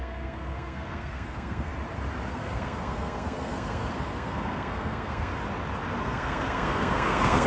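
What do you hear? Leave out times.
Road traffic noise.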